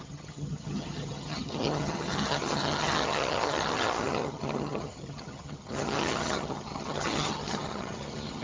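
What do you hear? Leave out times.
Wind rushing over the microphone while skiing downhill.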